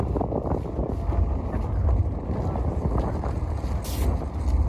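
Wind buffeting the microphone in an open field: a loud, steady, deep rumble.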